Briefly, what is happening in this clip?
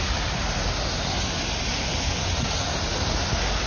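Public fountain's water splashing.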